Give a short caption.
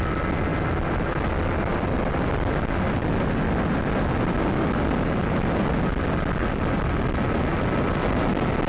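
Steady wind rumble on a motorcycle rider's helmet microphone while riding at speed, with the bike's engine running faintly underneath.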